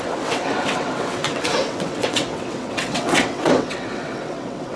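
Cloth rustling and small clicks as a heavy cotton karate uniform is straightened and its belt tightened, with one sharper snap about three and a half seconds in.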